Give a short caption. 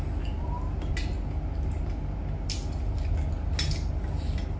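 Chopsticks and a metal spoon clinking against a stainless steel bowl as food is picked up. There are a few short clinks.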